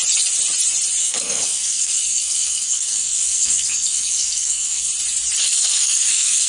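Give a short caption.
Chopped chili frying in hot oil in a metal wok, a steady sizzling hiss, with chopsticks clicking against the wok now and then.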